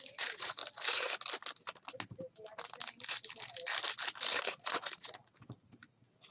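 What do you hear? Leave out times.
Foil wrappers of Bowman Chrome baseball card packs being torn open and crinkled by hand.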